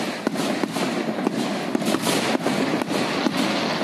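Aerial firework shells bursting: a run of sharp bangs, about two or three a second, over a continuous noisy rush.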